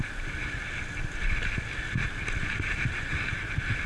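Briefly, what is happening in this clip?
Giant full-suspension 27.5-inch mountain bike being ridden over rough ground: a steady low rumble of tyres and wind on the microphone, with scattered clicks and rattles from the bike.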